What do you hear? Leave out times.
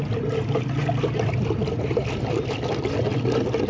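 Wooden hand churner spun back and forth between the palms in a steel pot of sattu drink, churning the liquid with a rapid, steady sloshing.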